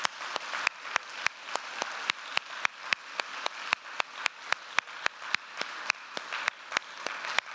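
Audience applauding, with one person's steady hand claps close to the microphone, about three a second. The applause dies away near the end.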